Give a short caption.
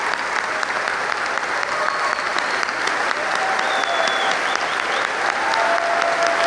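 A large audience giving a sustained standing ovation: dense applause.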